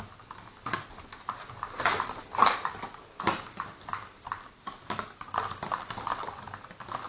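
Spoons clicking and scraping against small plastic cups as slime goo is stirred: faint, irregular taps several times a second.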